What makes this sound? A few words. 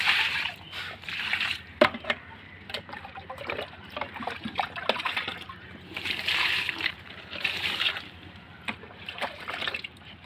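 water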